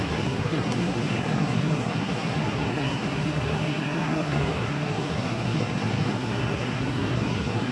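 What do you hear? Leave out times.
1998 IHI 28J mini excavator's diesel engine running steadily while the hydraulics swing the upper structure and work the boom and arm. The engine note shifts several times as the hydraulics take load.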